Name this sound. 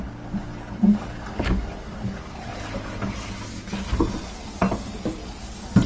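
stirring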